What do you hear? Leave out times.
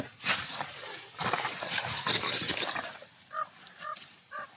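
Heavy, uneven breathing and scuffing, knocking steps of a hiker scrambling up steep rock.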